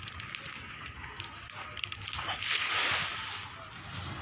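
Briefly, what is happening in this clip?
Dry coconut fronds and fallen leaves rustling and crackling.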